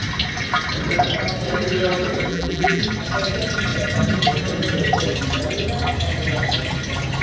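Petrol dripping and trickling from the opened fuel line at the fuel filter into a plastic canister, with many small splashes throughout.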